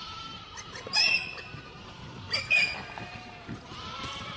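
Goats bleating: two short, high calls about a second and a half apart.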